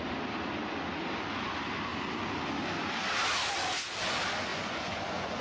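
Two jet-powered drag racing cars run side by side down the strip in a continuous loud roar. The roar is loudest, with a falling pitch, about three seconds in as they pass.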